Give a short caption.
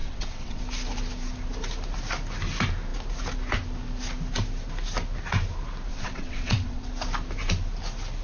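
Tarot cards being handled and dealt one at a time onto a cloth-covered table: soft, scattered taps and slides of cards.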